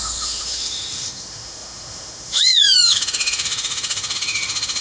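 Roadside hawk giving a single nasal scream about two seconds in, a short call that rises briefly and then slides down in pitch. A fast, even pulsing trill follows it.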